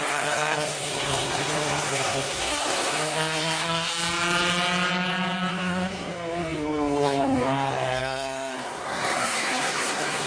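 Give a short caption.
Vintage dual rear-engine go-karts racing, their small engines revving up on the straights and dropping back into the corners over and over.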